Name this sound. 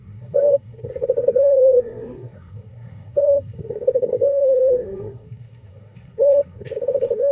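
dove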